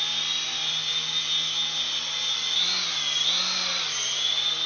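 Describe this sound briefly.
Syma S200 toy remote-control helicopter in flight: its small electric rotor motor whines steadily.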